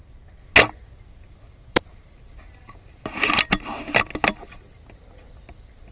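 VSR-10 spring-powered airsoft sniper rifle firing once, a sharp loud crack about half a second in. A single click follows a second later, then a quick run of clicks and rattles near the middle as the bolt is cycled, and a faint click near the end.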